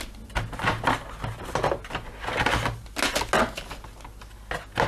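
Board game components being handled and set down: irregular clicks, taps and knocks of small pieces, with the sharpest knocks about three seconds in and again near the end.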